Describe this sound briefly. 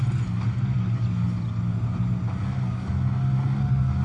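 Panhard ERC 90 Sagaie six-wheeled armoured car driving over a dirt track.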